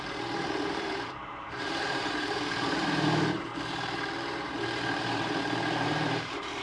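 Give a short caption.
Carbide turning tool cutting into a spinning wooden blank on a Laguna Revo 12/16 lathe, hollowing out a centre hole.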